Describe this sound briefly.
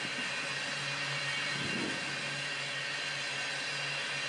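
Tank cars of a freight train rolling past, a steady noise of wheels on rail with a low hum that comes and goes.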